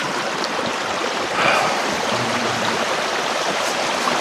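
Small mountain stream running over rocks across a trail: a faint, steady rush of water.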